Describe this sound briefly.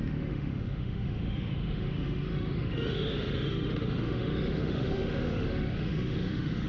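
Dirt bike engine running steadily under the rider, mixed with the engines of other motorcycles and sport ATVs riding alongside.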